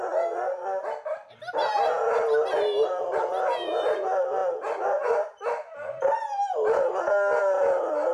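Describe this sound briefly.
Dogs howling together, loud, in long wavering howls.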